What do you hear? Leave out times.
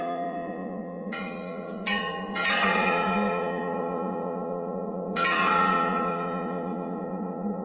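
Russian Orthodox church bell ringing (zvon): a ringer strikes several bells of a small belfry by hand.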